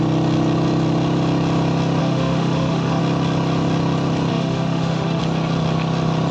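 Motorcycle engine running at a steady pitch while the bike is ridden along the road, heard up close from the rider's seat.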